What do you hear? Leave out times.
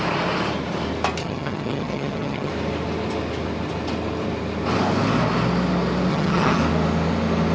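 John Deere tractor engine running.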